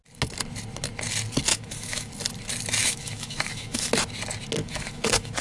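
Packaging being handled: plastic bags and packing paper rustling and crinkling, with a few sharp crackles scattered through.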